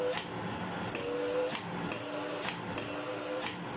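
Vacuum cleaner's bag-full indicator snapping back and forth with sharp clicks, about seven at roughly two a second, a really violent bag full. Faint short whistles of air come between the clicks over the steady sound of the running cleaner.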